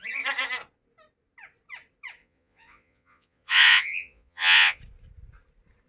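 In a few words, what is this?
parakeet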